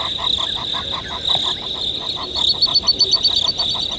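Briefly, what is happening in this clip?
Chorus of insects and frogs: a steady high-pitched insect trill, with frogs calling in series of short pulsed notes.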